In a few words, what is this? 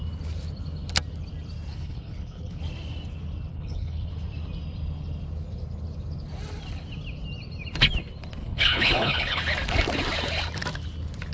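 fish splash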